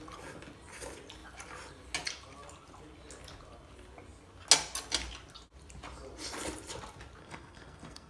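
Kitchen handling sounds: running water and kitchenware clinking, with a sharp knock about four and a half seconds in.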